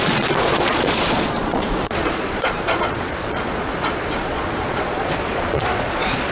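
Light metallic clicks and knocks from hands working the bolt at the head of a steel support prop. There is a cluster of sharper knocks in the first second, then scattered faint ticks, with one sharper click near the end.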